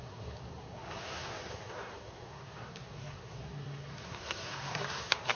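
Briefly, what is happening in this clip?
Wind gusting through bare trees and over the microphone, swelling in rushes several times, with a faint steady low drone underneath like a distant motor.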